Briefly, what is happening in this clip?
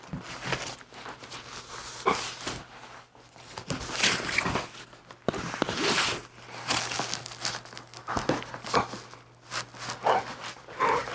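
A large, heavy cardboard box being handled, lifted, carried and set down on a table: irregular scraping and rustling of cardboard with knocks, along with footsteps.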